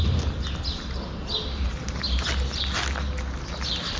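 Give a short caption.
A cat crunching dry kibble close up: irregular sharp crunches over a steady low rumble.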